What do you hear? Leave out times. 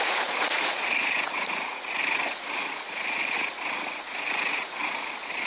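A cat purring faintly.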